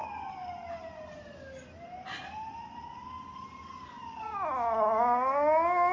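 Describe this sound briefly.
Small poodle howling in long, wavering howls.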